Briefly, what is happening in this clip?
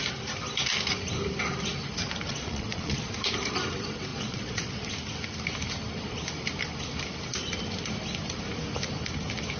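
Budgies pecking and cracking millet seed: faint, irregular small clicks and crunches.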